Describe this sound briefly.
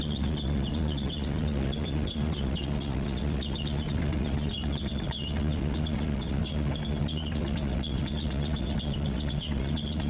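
Sany SY55C mini excavator's Isuzu 4JG1 four-cylinder diesel engine running steadily.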